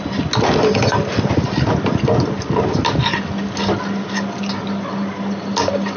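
Seasoned whole rabbit carcass being squeezed and rubbed in a pot of marinade in a stainless steel sink: wet sloshing and dripping, with light clinks against the pot. A sharp knock about five and a half seconds in is the loudest sound, over a faint steady hum.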